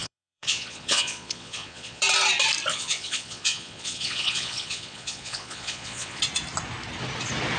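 Stainless steel bowls clinking and clattering on a table as raw mutton liver pieces are rinsed in them, with a louder stretch of clatter about two seconds in.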